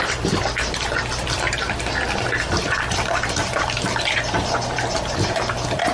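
A pitbull-mix dog licking and chewing, wet smacking mouth sounds in quick, irregular clicks.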